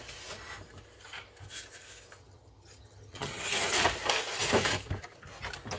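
Knocks, clicks and rattling from a Stihl 031AV chainsaw's plastic housing and handle as a stuck handle is worked loose by hand, with a denser burst of clattering from about three to four and a half seconds in.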